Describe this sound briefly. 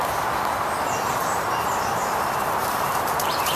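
Steady outdoor background noise.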